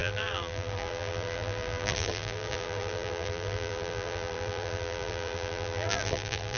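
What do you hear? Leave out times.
Concrete pump truck running under load as lightweight concrete is fed into its hopper.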